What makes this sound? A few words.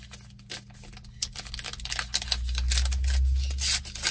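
card pack wrapper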